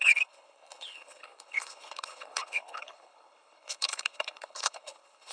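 Red plastic LED mounting plates and their wires being handled and set down on a workbench mat: scattered light clicks, taps and scrapes, with a short squeak about a quarter second in and a quick cluster of clicks near the end.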